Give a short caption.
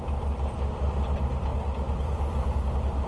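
Shantui crawler bulldozer's diesel engine running steadily under load while pushing sand, with the dense, rapid clatter of its steel tracks.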